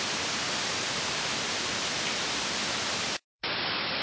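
Steady hiss of recording noise with no other sound, broken by a moment of dead silence at an edit cut about three and a half seconds in, after which the hiss carries on slightly duller.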